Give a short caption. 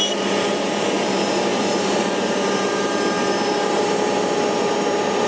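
ShopBot CNC router spindle running steadily as its bit cuts a profile into the sheet, with the dust-collection vacuum drawing through the hose and dust shoe. It makes a steady whine over an even rush of noise, with no break.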